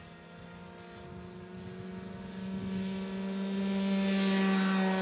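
Radio-controlled model airplane's motor and propeller running steadily on its takeoff run across grass. It grows louder as the plane approaches and is loudest near the end as it passes close by.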